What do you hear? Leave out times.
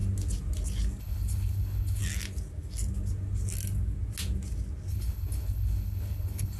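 Hands handling and folding ribbon into a bow: a run of short rustles and crinkles, with scattered sharp clicks.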